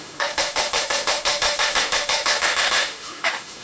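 Hammer driving nails into the top edge of a plywood cabinet panel: a fast, even run of sharp strikes, about six a second, that stops about three seconds in, followed by one more knock.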